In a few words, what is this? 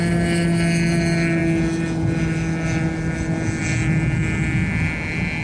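aircraft engine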